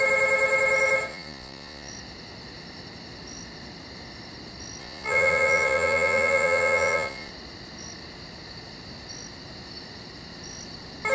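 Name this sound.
telephone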